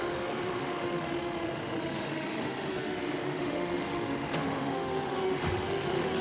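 JR 185 series electric train standing at the platform, its onboard equipment giving a steady hum over a bed of station noise, with a couple of short clicks after about four and a half seconds.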